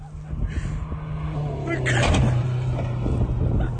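A car's engine running with a steady low hum, voices over it, and a louder burst of sound a little over two seconds in.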